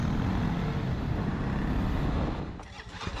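Honda 300 cc single-cylinder trail motorcycle engine running with a dense rumble, which drops away about two and a half seconds in to a slower run of separate, distinct pulses.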